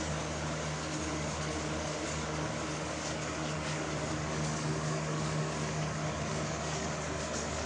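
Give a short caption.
A machine running with a steady, even hum and a low drone.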